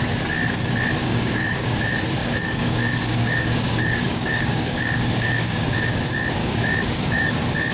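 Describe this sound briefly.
Evening chorus of crickets and other insects: a steady high pulsing trill.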